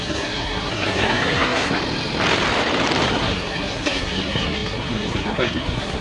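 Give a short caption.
Wind buffeting the microphone of a moving motorbike, with the engine and tyre noise on a dirt road underneath; a loud, steady rush that swells and eases slightly.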